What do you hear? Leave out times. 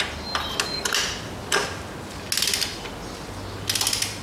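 Ratchet and torque wrench clicking in short irregular bursts as spark plugs are tightened to a 25 N·m setting.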